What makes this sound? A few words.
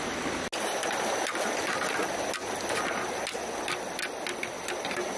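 machete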